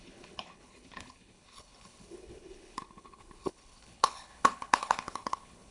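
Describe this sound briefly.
Hard plastic toy food pieces being handled: clicking, knocking and rattling against each other and against a plastic tray, in scattered bursts of taps with short pauses between them.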